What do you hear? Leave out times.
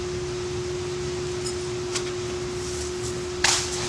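A steady hum on one pitch.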